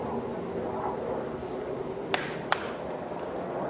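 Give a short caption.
Baseball bats cracking against balls in soft-toss batting practice.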